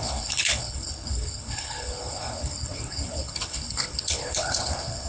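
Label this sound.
screwdriver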